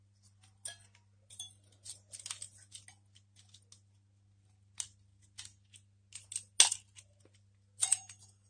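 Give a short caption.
Plastic and metal clicks and rattles of an Intel stock CPU cooler being handled and taken apart by hand: its plastic push-pin clips, fan frame and aluminium heatsink knock together.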